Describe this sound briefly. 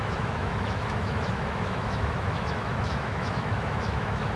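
Steady rain falling, an even hiss, with a low rumble underneath that swells a few times and short high-pitched ticks scattered throughout.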